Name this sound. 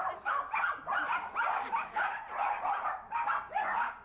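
dog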